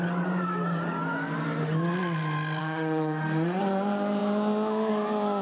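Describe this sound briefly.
Front-wheel-drive race cars running hard, their engines held at high revs with the pitch rising and falling, and tyres squealing and sliding on the tarmac.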